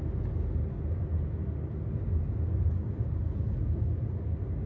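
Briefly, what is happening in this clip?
Car engine and tyre noise heard from inside the cabin while driving: a steady low rumble with a faint engine hum.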